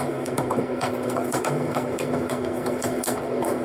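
Metal spoon stirring a chilli-and-toasted-rice dipping sauce in a small glass bowl, its tip clicking lightly and irregularly against the glass. Faint.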